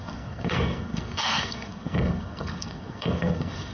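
Wooden spatula stirring a watery mix of raw minced meat, onions, tomatoes and spices in a steel pan: about four wet strokes, roughly one every three-quarters of a second.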